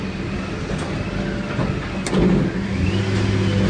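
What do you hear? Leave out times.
Container-handling machine's diesel engine running steadily, with three long stretches of heavier drone and a whine that rises and falls as the hydraulics move a container on the mast.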